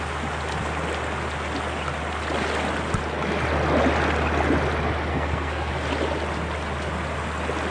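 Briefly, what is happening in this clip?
Trout stream water running steadily over a riffle.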